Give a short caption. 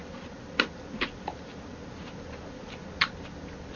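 Close-miked eating sounds: a mouthful of watermelon punch (hwachae), fruit and ice, being chewed, with sparse sharp wet clicks and crunches.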